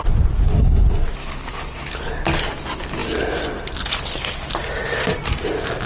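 Potting soil being scooped out of a plastic bucket and filled in around a plant in a terracotta pot: a rustling scrape, loudest in the first second or so, then a few light clicks and taps.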